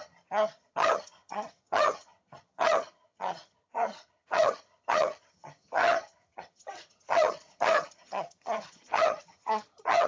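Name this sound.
dog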